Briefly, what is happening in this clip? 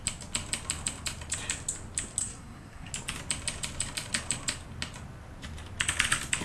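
Typing on a computer keyboard: quick runs of keystrokes in several bursts, with short pauses between them.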